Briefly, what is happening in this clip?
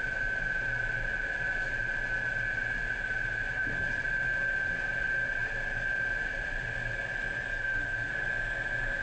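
Offshore platform crane's machinery running with a steady high-pitched whine over a low hum.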